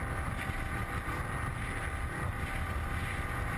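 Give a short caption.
Cigarette 27 Squadron speedboat running flat out on its 540 cubic-inch big-block V8 through a Konrad stern drive. It holds a steady engine note over a heavy rumble of water rushing and spraying along the hull.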